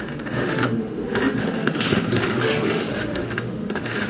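A long bar spoon stirring ice in a tall cup of sparkling blueberry ade, the cubes clinking and rattling in quick runs of small clicks, over a steady low background hum.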